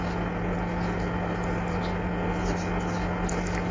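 Silicone spatula stirring thin dal in a pan, with faint wet squishing and a few small clicks about three seconds in, over a steady low hum.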